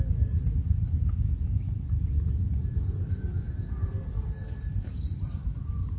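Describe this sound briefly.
Outdoor ambience: several birds chirping and calling, with many short high chirps, over a steady low rumble.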